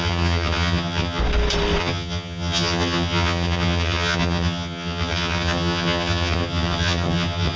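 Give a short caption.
Boat under way in rough seas.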